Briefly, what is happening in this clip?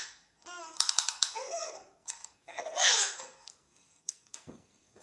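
Baby laughing in three bursts, with a few short clicks in between.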